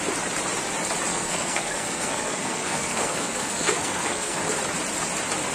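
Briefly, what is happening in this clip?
Heavy rain falling steadily, with a few sharper drop strikes standing out now and then.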